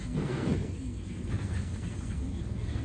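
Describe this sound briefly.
Inside a 2013 Daewoo BS106 NGV city bus under way: the rear compressed-natural-gas engine runs with a steady low rumble under road and tyre noise.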